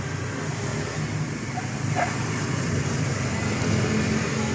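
Motor vehicle engine running steadily nearby, a low rumble that grows a little louder. Two short, sharp higher sounds stand out over it, about two seconds in and again near the end.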